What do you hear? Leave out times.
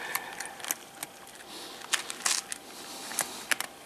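Cats eating dry kibble from a metal bowl and a plastic tray: irregular crunching and sharp clicks of kibble against the dishes.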